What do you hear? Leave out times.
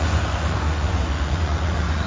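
Diesel-hauled Long Island Rail Road train's locomotive engine running with a heavy low rumble that slowly fades.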